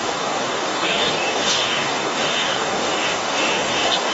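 Small birds chirping faintly, a scatter of short high calls starting about a second in, over a steady faint outdoor hiss.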